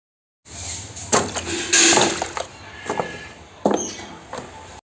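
Shoes and sandals knocking about in a plastic tub of water, with splashing and several sharp knocks, loudest about one and a half seconds in; it starts after a brief silence and cuts off just before the end.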